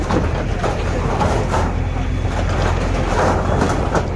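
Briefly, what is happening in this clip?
JCB backhoe bucket crushing a heap of wooden planks, doors and tin sheeting.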